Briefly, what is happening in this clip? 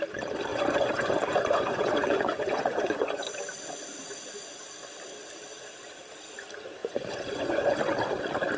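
Scuba diver breathing through a regulator underwater.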